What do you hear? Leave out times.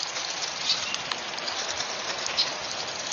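Canada goose's bill picking and rummaging in a tub of sunflower seed and cracked corn: a steady run of crisp clicks and rattles.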